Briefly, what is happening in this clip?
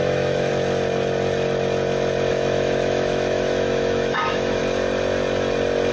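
Gravely JSV3000 side-by-side diesel engine running steadily.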